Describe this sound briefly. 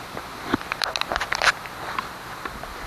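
Dry leaves and twigs on the forest floor crackling and snapping as someone moves through the undergrowth.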